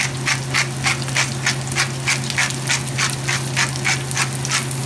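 Pepper mill grinding peppercorns over the pan: a regular run of short, crunchy grinding strokes, about four a second, stopping near the end, over a low steady hum.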